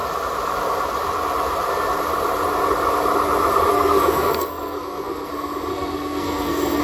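A DR1AC diesel multiple unit approaching, its diesel engine running with a steady hum under a haze of running noise. The sound grows louder as it nears, drops suddenly about two-thirds of the way in, then builds again.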